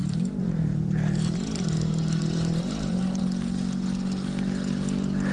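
Spinning reel being cranked to bring in a hooked fish: a steady gear whir whose pitch lifts slightly about once a second.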